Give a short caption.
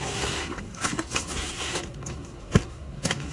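A car-stereo box being opened and its packaging and paperwork handled: irregular rustles, scrapes and knocks over a steady low hum.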